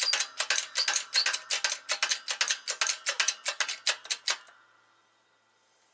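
Hydraulic bottle jack on a shop press being pumped by its handle, pressing a polyurethane control arm bushing home: a quick run of sharp metallic clicks and rattles, about six a second, that stops about four and a half seconds in.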